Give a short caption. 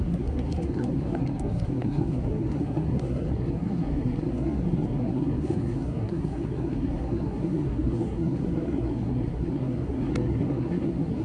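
Steady low rumble inside a jet airliner's cabin while it taxis: engines at low power and cabin air, unchanging throughout.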